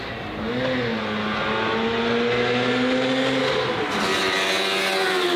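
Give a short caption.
Mazda RX-7's naturally aspirated, peripheral-ported 26B four-rotor engine accelerating past at high revs.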